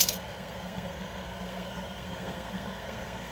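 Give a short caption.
Rattlesnake shaking its tail rattle.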